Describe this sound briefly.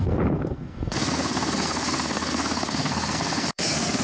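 Coast Guard MH-60 Jayhawk helicopter running with its rotors turning: a steady twin-turboshaft whine with rapid rotor chop.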